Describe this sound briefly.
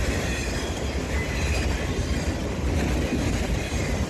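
Freight train cars, including autorack cars, rolling past close by.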